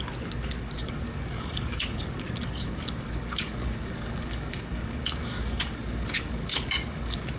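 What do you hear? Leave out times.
Close-up eating sounds of crab from a seafood boil.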